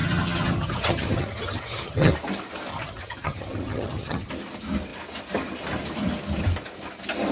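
Vietnamese pot-bellied pigs feeding on fresh grass, giving low grunts with scattered chewing and rustling. The loudest grunts come just after the start and about two seconds in.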